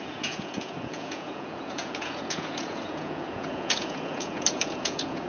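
Airsoft guns firing as sharp snapping shots: a few single shots, then a quick string of shots near the end, over steady background noise.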